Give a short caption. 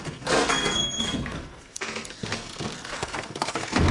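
Hurried footsteps and irregular knocks and thumps on old wooden floorboards.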